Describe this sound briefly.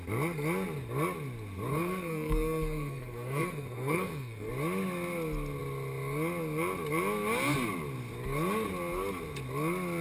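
Yamaha Apex snowmobile's four-stroke engine revving up and down over and over as it rides.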